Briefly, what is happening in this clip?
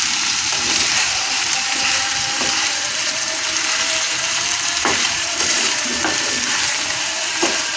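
Moong dal and a fried rohu fish head sizzling in a pan while being stirred with a wooden spatula: a steady hiss broken by a few sharp taps and scrapes of the spatula against the pan.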